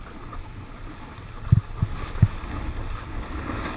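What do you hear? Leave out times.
Snowboard sliding over snow: a steady scraping hiss with low rumble, broken by several short low thumps.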